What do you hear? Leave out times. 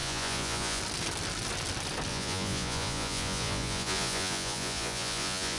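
Heavy rain hitting a car's windshield and roof, a steady dense hiss heard from inside the moving car.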